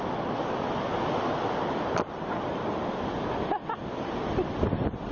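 Strong wind blowing over the microphone: a loud, steady rushing noise, with one short click a little over one and a half seconds in.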